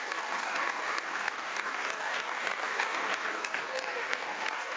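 A crowd applauding: steady, dense clapping with a few voices calling out within it.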